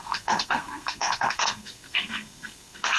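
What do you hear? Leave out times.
Stylus writing on a tablet: a faint, irregular run of short taps and scratchy strokes as equations are handwritten.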